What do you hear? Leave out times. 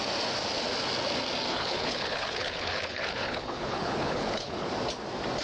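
O scale two-rail model electric interurban cars running on the layout's track: a steady rolling rush of metal wheels on metal rail.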